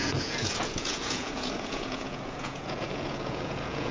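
Steady low hum of a running electric motor, with a couple of short knocks in the first second.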